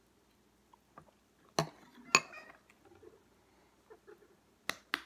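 A metal spoon clinking against a cereal bowl: a few sharp clinks, the loudest pair about two seconds in and another close pair near the end, with lighter taps between.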